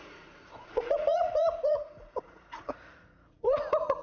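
A man laughing: a run of four or five short 'ha' bursts about a second in, and another brief laugh near the end.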